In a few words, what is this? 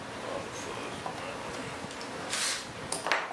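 cordless drill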